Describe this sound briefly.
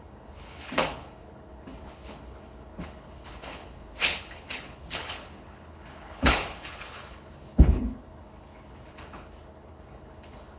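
Scattered knocks, clunks and scrapes of a heavy cast iron radiator being rocked off wooden boards and walked into place on the floor.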